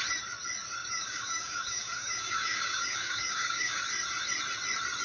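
Compressed air hissing through a homemade PVC-pipe and wood air engine as it runs, a steady hiss that starts suddenly as the air comes on.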